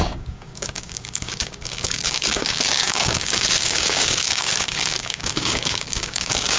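Plastic shrink-wrap crinkling and tearing as it is peeled off a CD case: a few scattered crackles at first, then a dense, continuous crackling from about one and a half seconds in until shortly before the end.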